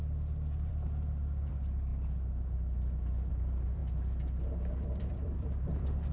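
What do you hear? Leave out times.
A 1977 Toyota Celica RA28's engine running steadily at low speed, heard from inside the cabin, while the car is driven slowly through a tight turn on full steering lock.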